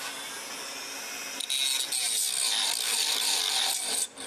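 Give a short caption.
A Dremel rotary tool runs at high speed, its small grinding bit held lightly against the fins of a Briggs & Stratton engine flywheel to roughen and clean the metal.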